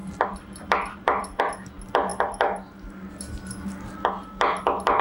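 Chalk on a blackboard: short tapping, scratching strokes in quick clusters as a word is written, with a pause of about a second and a half midway. A steady low hum runs underneath.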